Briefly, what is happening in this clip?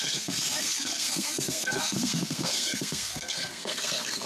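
A metal ladle stirs and scrapes chopped onions and tomatoes frying in oil in an aluminium pot, in repeated irregular strokes over a steady sizzle. This is the onion-and-tomato masala base of a chicken biryani being cooked down.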